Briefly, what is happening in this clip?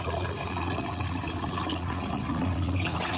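Homemade candy wine poured in a thin, gentle stream into a clear glass bottle, a steady faint trickle and splash as the bottle fills while the wine is racked off its sediment.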